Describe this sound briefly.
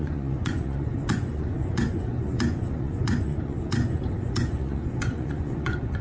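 Knife edge being honed on a KME guided sharpener with a 1-micron (16,000 grit) abrasive.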